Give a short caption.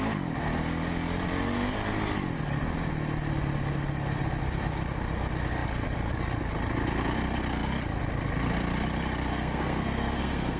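Yamaha YZ450F's single-cylinder four-stroke engine running as the dirt bike is ridden along a trail, its revs rising and falling again and again with the throttle and gear changes.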